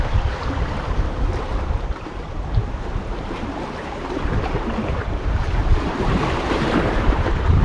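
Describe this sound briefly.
Small sea waves washing and splashing over shoreline rocks, swelling and ebbing in surges. Gusty wind buffets the microphone with a low rumble.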